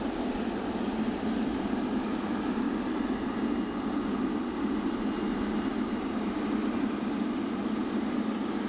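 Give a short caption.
Boeing 777F's twin GE90 turbofan engines at taxi power as the freighter taxis past and onto the runway. The jet noise is a steady rush with a faint whine.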